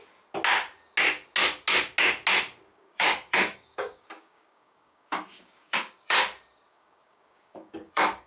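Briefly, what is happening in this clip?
Hammer blows on wood.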